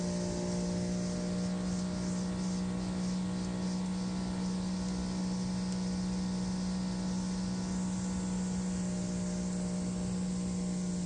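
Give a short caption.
Motorboat engine running at speed, a steady droning note over the hiss of wind and wake water.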